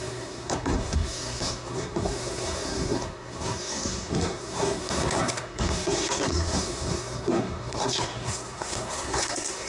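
Irregular clicks, taps and short scrapes of hands and phone handling around a brass door lock plate, loudest about five and a half seconds in, over a low steady hum.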